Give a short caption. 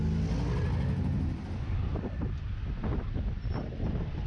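A string of small motorbikes and a scooter riding past one after another, each engine note rising and falling in pitch as it comes up and goes by.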